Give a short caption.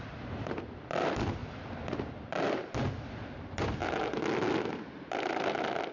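Traditional Maltese daytime aerial fireworks shells bursting one after another.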